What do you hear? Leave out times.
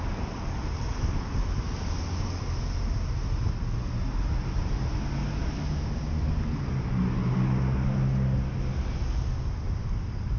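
Wind rumbling on the microphone of a camera riding on a moving bicycle, over street traffic noise.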